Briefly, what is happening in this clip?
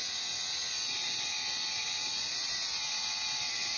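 Homemade mini grinder, a 12-volt DC motor with a small cutting disc on its shaft, grinding into a concrete nail: a steady high hiss of cutting over the motor's whine, which dips and recovers as it is pressed against the nail.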